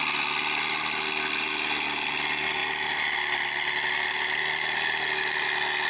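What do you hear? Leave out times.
Antique tractor engine running steadily and loudly, its pitch stepping up and down several times as the revs change.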